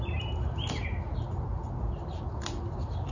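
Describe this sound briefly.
Wire cutters snipping oxygen-sensor wires: a few faint, sharp clicks.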